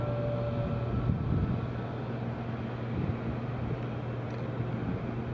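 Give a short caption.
Airbus A319 jet engines running as the airliner rolls out along the runway just after touchdown.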